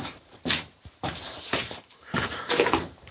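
Footsteps going down concrete stairs and onto a gritty, rubble-strewn concrete floor, about two steps a second.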